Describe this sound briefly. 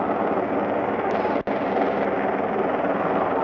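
Steady, loud engine drone over the street.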